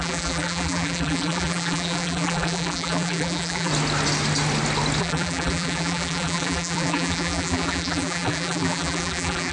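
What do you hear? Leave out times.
Water trickling and dripping into a small garden pond: a steady splashing wash with many small drop ticks scattered through it, over a low steady hum.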